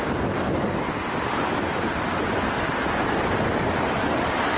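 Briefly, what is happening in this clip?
Steady road noise from a car driving in city traffic: a continuous rumble and hiss of tyres and engines with some wind, without distinct events.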